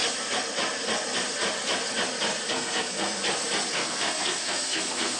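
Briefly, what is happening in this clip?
Rebuilt Bulleid West Country class steam locomotive 34027 Taw Valley's three-cylinder exhaust beating under steam with a steady hiss.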